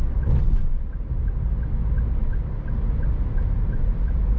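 Road and engine rumble inside a moving car's cabin, with the turn signal ticking about three times a second ahead of a U-turn.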